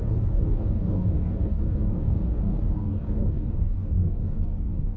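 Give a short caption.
Cabin noise of the 2020 Peugeot Expert's 2.0-litre turbo-diesel four-cylinder at around 100 km/h in fourth gear, slowing gently: a steady engine drone under road and tyre noise.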